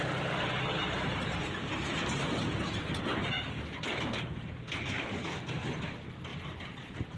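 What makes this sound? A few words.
tractor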